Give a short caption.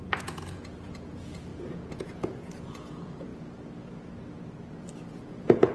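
Occasional sharp clinks and knocks of kitchenware on a wok, four or so.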